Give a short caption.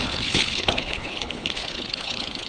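Mountain bike rolling down a rocky dirt trail: steady tyre and drivetrain noise, with the chain and frame rattling.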